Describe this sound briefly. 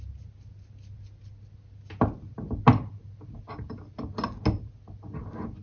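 Restored pipe vice being handled on a bench: a sharp metal click.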